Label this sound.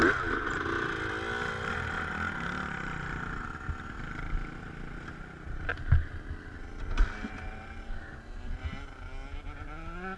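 dirt bike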